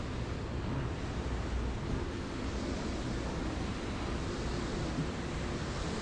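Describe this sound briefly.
Steady rushing noise of a running fan.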